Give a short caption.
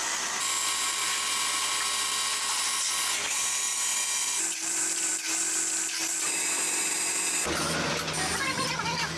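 Woodworking workshop sounds in a string of short clips: electric woodworking machines running steadily and tools working wood.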